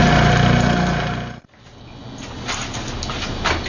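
Benchtop centrifuge's electric motor spinning its bowl at 3450 RPM, a steady hum that fades out and cuts off about one and a half seconds in. After that, only a faint background with a few light clicks.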